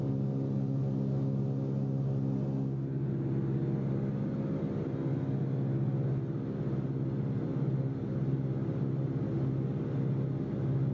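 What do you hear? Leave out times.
Piston aircraft engine and propeller droning steadily as heard inside the cockpit in flight.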